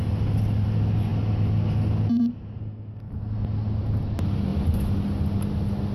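Car engine and road noise heard from inside the cabin of a moving vehicle: a steady drone that dips for about a second around two seconds in, then comes back.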